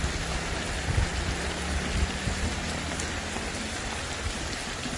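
Heavy rain falling steadily on bare earth.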